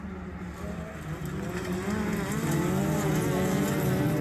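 A pack of autograss racing saloon cars racing on a dirt track, several engines revving hard at once with overlapping notes rising and falling. The sound grows louder about two seconds in as the cars come close.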